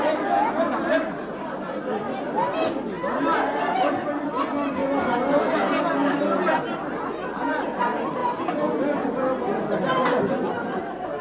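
Crowd of children and adults chattering at once, many voices overlapping into a steady babble with no single voice standing out.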